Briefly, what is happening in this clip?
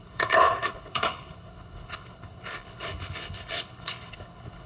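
Chef's knife chopping onion on a wooden cutting board.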